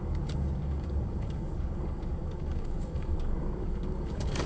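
HGV's diesel engine running steadily at low revs, heard from inside the cab as the truck moves slowly, a deep even rumble with a few faint clicks.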